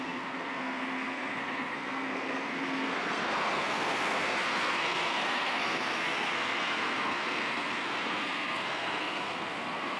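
Road traffic noise, a steady rush that swells as a vehicle passes about four to six seconds in, with a low steady hum under it for the first few seconds.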